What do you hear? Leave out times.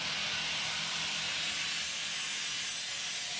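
Handheld angle grinder grinding sheet steel: a steady high whine over a rasping hiss that wavers as the disc is pressed into the metal.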